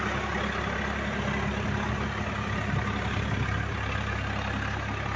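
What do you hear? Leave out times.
Swaraj 742 FE tractor's three-cylinder diesel engine running steadily under load as it drives a rotavator tilling a wet, puddled field.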